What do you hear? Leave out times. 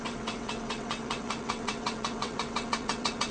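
Märklin toy donkey engine running on compressed air, giving rapid, even exhaust beats over a steady hum.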